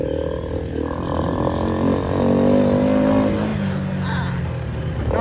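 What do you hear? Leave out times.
ATV engines running in a field.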